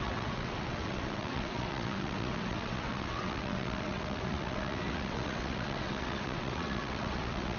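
Steady hiss of rain falling over a city, mixed with the low hum of distant road traffic; a faint engine tone rises out of it for a couple of seconds around the middle.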